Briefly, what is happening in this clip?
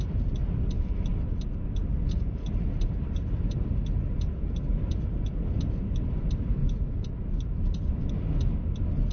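Strong wind buffeting a parked car, a steady low rumble heard from inside the cabin.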